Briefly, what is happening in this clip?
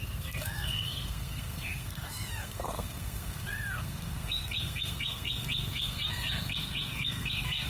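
Young kitten mewing again and again in short rising-and-falling mews.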